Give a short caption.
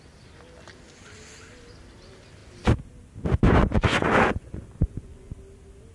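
Handling noise on a phone's microphone: a faint low hum.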